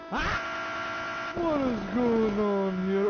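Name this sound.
voice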